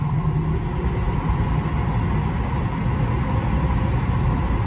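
Steady rushing of a large waterfall, Niagara Falls, heard as a recording through a theater's sound system, heaviest in the low end.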